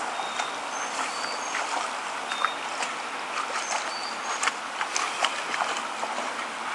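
Shallow creek water running over stones, with irregular small splashes and sloshing as a dog wades and noses in the water, more of them in the second half. A few short, high bird chirps sound above the water.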